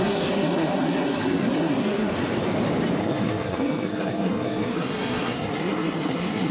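Steady, loud noise of aircraft engines.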